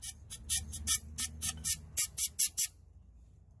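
Can of compressed air sprayed through its straw in about a dozen short hissing puffs, four or five a second, stopping about three seconds in, blowing particles out of an outboard trim ram's bolt sockets.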